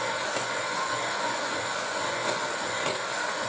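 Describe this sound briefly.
Electric hand mixer running steadily, its twin beaters whipping heavy cream in a plastic bowl.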